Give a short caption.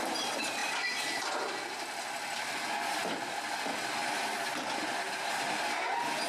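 New Way Mammoth front-loader garbage truck working its lift: engine and hydraulics running steadily as the forks raise a commercial recycling dumpster over the cab, empty it into the hopper and lower it again.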